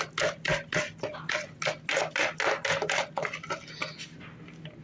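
A whisk beats thick pancake batter in a bowl, ticking against the bowl about three to four times a second in a steady rhythm. The strokes fade out and stop about three and a half seconds in.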